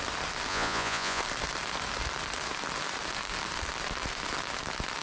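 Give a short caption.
Steady rain falling, a dense even hiss of fine drops.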